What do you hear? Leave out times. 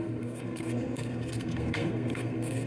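A deck of reading cards being shuffled by hand.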